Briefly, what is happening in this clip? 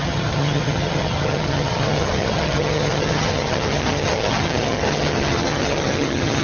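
Steady road-vehicle noise: an even rumble with a held hum running through it.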